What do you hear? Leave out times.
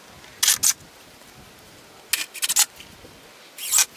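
Scattered short clicks, taps and scrapes of lumber and hand tools being handled on wooden boards: a 2x4 and a square set in place, and a cordless drill picked up. No steady drill motor is heard.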